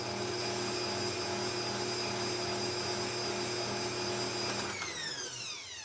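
Bosch Compact Kitchen Machine stand mixer running steadily with a motor whine as its whisk beats cake batter. About five seconds in it winds down, the whine falling in pitch as the motor stops.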